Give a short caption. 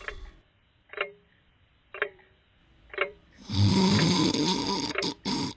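A sleeper snoring.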